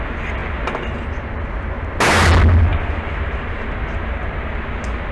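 A single pistol shot about two seconds in, loud enough to clip the recording, ringing off the walls of an indoor range, over a steady hiss.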